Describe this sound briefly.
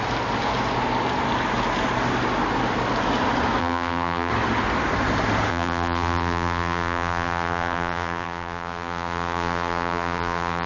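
Steady road traffic noise, with vehicles passing.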